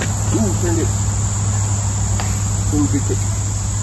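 Steady high-pitched drone of an insect chorus, with a low steady hum beneath it and two faint short chirps, about a second in and again around three seconds.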